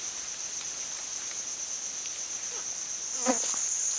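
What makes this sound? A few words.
insects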